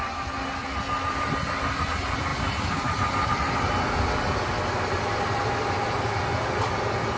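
A B-17G's electric bomb bay door motor running as it drives the bomb bay doors, giving a steady mechanical whine over a low rumble.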